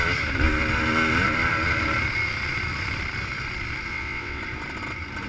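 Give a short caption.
Onboard sound of a ČZ two-stroke motocross motorcycle at race pace, the engine revving up and falling back again and again through the gears and corners, with wind rushing over the microphone and the bike knocking over bumps in the dirt track.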